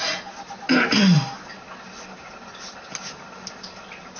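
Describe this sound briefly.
Scissors snipping through cardstock, with the card being handled and rustling, and irregular light metallic clicks and clinks from the scissors and a metal ruler on the cutting mat.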